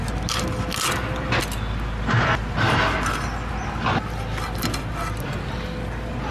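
Fish being scaled and cut on a boti, the curved blade standing upright on its wooden base: short scraping strokes and knocks, the two loudest about two and a half seconds in, half a second apart. A steady low hum runs underneath.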